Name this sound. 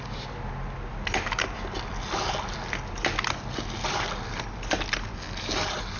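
fluid pump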